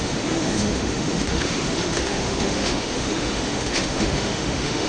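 Plastic stretch wrap crackling and rustling as it is pulled and torn off, a steady rustle with scattered sharp crackles, the sharpest about four seconds in.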